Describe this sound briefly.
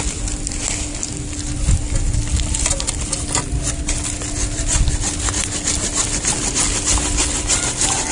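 Irregular taps, thuds and scrapes of a short metal blade chopping and digging into soil and the thick roots of an ileng-ileng plant.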